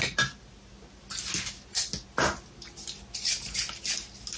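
Small handling noises: scattered short clicks and rustles, the loudest a sharp click about two and a half seconds in.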